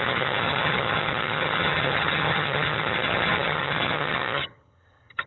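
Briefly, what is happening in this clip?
Cordless drill running under load, boring a larger step-up hole through the steel frame rail of a Ford F53 motorhome chassis.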